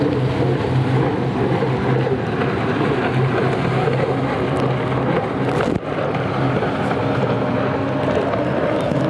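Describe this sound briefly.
Racing jet ski engines running at high revs, a steady continuous drone with several engine tones overlapping.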